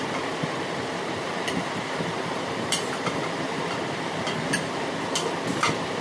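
Serving spoon clinking against ceramic plates and a bowl as rice is dished out, a handful of sharp clinks, the loudest about five and a half seconds in, over the steady whir of a fan.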